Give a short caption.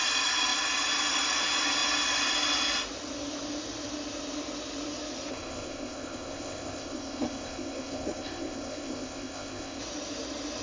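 Cab of a 1925 Baldwin steam locomotive under way, with a steady running rumble.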